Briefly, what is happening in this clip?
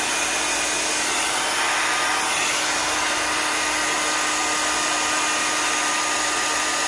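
Handheld hair dryer blowing steadily, held close to a wet acrylic-poured canvas to push the paint across it in a Dutch pour.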